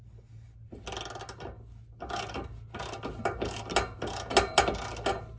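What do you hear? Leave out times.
Ratchet wrench clicking as it loosens the bolts of a rear sway bar bushing bracket.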